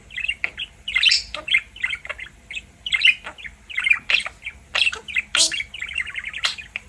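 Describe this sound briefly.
Pet budgerigar chattering: a fast, irregular stream of short chirps, clicks and warbles.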